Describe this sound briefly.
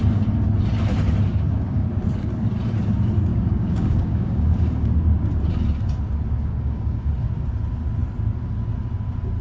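City bus engine and road rumble heard from inside the passenger cabin while the bus drives.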